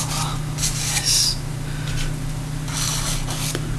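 Hand and soft pastel rubbing on paper: a palm smoothing pastel, then short scratchy strokes of a pastel stick, over a steady low hum.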